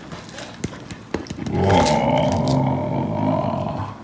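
A few faint clicks and taps, then about two seconds in, a person's long drawn-out vocal sound, held for about two seconds with slowly bending pitch.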